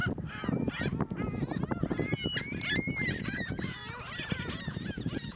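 A flock of seagulls calling, many short squawking calls overlapping without a break.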